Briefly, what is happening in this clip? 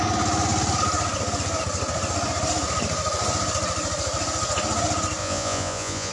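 Motorcycle engine of a tricycle (motorcycle with sidecar) running steadily on the move, a rapid even putter heard from inside the sidecar.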